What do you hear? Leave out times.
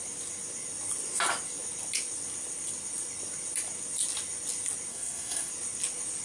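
Close-miked eating sounds: scattered short wet clicks, lip smacks and chewing as rice and chicken curry are eaten by hand and curry is sipped from small glass bowls.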